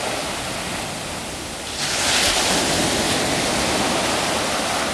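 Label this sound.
ocean waves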